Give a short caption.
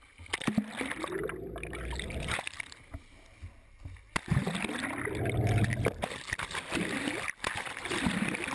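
Seawater rushing and splashing over an underwater camera as it is plunged in and out of the sea beside a moving boat's bow, in repeated surges. Low tones sweep down and back up with each surge.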